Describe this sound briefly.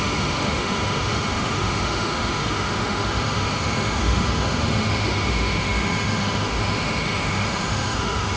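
CNC router spindle running at high speed while its cutter mills a plastic sheet: a steady whine of several fixed tones over the rushing noise of the cut.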